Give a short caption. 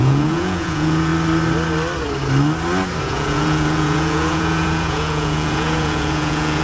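Snowmobile two-stroke engine running at a steady pitch while riding along a trail.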